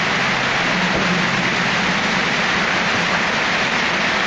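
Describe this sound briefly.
A waterfall plunging down a limestone pothole shaft, with its spray falling: a steady, even rush of water without change.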